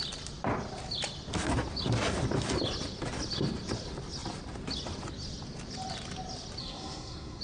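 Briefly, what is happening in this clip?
Cardboard being handled and worked.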